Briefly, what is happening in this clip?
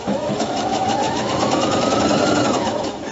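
Domestic electric sewing machine stitching a seam. Its motor whine rises in pitch as it speeds up, over rapid, even needle ticks.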